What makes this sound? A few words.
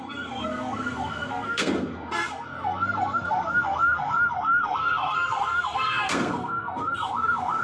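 siren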